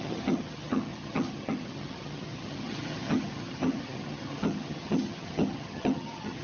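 Butcher's cleaver chopping mutton on a round wooden chopping block: a run of about a dozen knocks, roughly two a second, with a pause of a second or so partway through.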